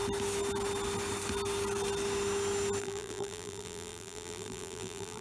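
Bee vacuum motor running with a steady hum at one pitch, with a few small clicks and rubs as a gloved hand works through the comb in the rotten log.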